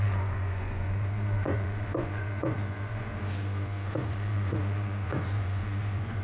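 Knife slicing garlic cloves on a cutting board: six sharp chops, three in quick succession about a second in, then three more spaced out.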